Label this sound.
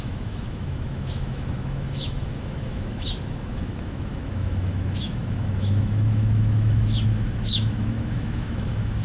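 sparrow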